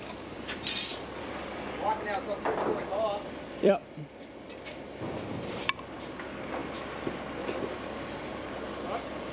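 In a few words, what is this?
timber framing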